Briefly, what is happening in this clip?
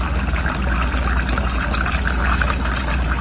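Steady trickle of water pumped by a model Rider-Ericsson hot-air pumping engine, pouring from its copper outlet pipe into a tin can; the engine itself runs almost silently.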